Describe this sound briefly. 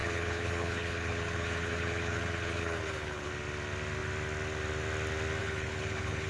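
Paramotor engine and propeller running steadily in flight.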